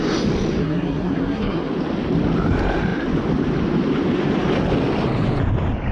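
Wind buffeting the microphone over small sea waves washing against shoreline rocks, a steady rushing noise.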